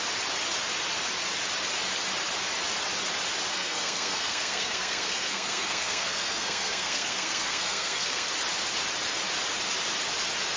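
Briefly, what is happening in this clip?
Steady rain, an even unbroken hiss.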